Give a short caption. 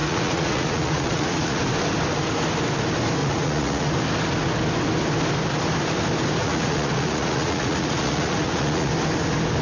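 A boat's engine running steadily at an even pitch, mixed with wind and rushing water.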